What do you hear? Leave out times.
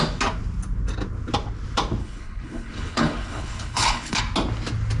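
A hand tool clinking and knocking against metal in irregular single strikes, about eight in all, over a low steady hum, as a fitting at the seat base of the cab is worked and tightened.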